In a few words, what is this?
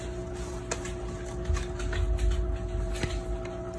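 paper rustling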